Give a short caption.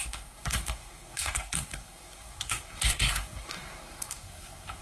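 Typing on a computer keyboard: short runs of key clicks with pauses between them.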